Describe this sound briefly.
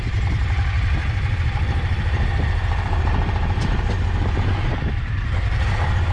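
Kawasaki side-by-side utility vehicle's engine running steadily.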